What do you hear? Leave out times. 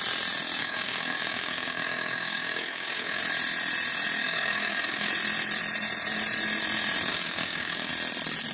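Milwaukee SDS Max cordless rotary hammer hammering steadily, driving a 5/8-inch ground rod into the ground through a ground rod driver adapter.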